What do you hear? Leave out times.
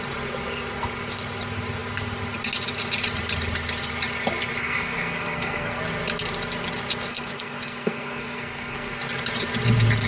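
Small hand screwdriver driving screws back into a graphics card's plastic fan shroud.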